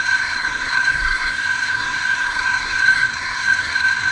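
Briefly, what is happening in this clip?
Motor and propeller of a radio-controlled model Hawker Hurricane running steadily at full power, a constant high whine heard from a camera mounted on the model.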